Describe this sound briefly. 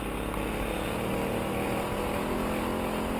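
VéloSoleX moped's small single-cylinder two-stroke engine running under way, its note rising and falling several times with speed, over wind and road noise.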